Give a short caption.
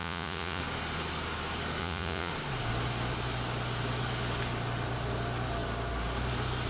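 Semi truck's diesel engine heard from inside the cab, running steadily at low speed.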